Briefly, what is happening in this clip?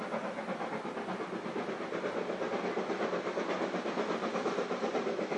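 BR Standard Class 4 steam locomotive 75014 approaching and passing close with its train, the running noise building steadily.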